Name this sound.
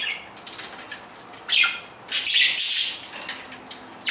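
budgie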